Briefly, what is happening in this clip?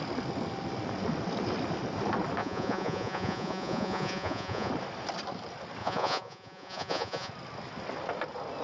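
Steady rush of wind and sea water around a small open fishing boat, with a few sharp knocks from a crab pot being handled.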